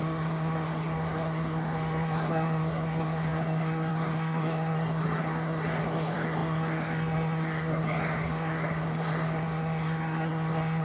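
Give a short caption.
Sri Lanka Railways Class S12 diesel multiple unit idling with a steady low hum.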